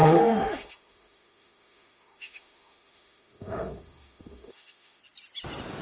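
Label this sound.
dinosaur roar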